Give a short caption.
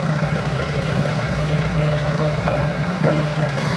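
A gill-net fishing skiff's engine running steadily.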